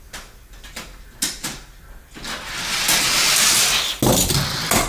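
Die-cast toy car running down a plastic Hot Wheels track with a few light clicks, then a rising rattling rush, then two sharp clattering knocks under a second apart as it comes off the track.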